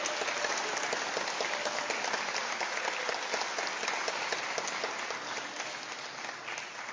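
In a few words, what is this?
applause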